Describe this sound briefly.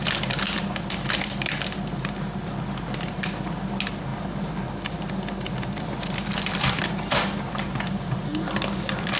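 Soft plastic baby-wipes pack being handled, crinkling and rustling in irregular bursts with scattered sharp clicks and taps.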